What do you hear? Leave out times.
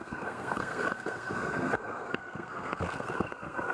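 A dishwasher's wash cycle heard from inside the tub through a waterproof camera: jets of water from the spray arms pelt the camera and the motherboard in a dense, uneven splashing.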